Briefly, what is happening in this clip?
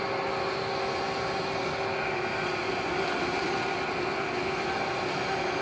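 Pulian AG50-600 twin-shaft shredder running steadily, its electric gearmotor turning the cutter shafts as they shred polyester (Tetoron) fabric. The noise is continuous, with a steady whine of several tones over it.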